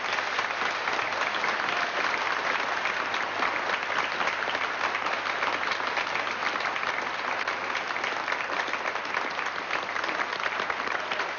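Studio audience applauding: many hands clapping in a dense, steady wash that tapers off near the end.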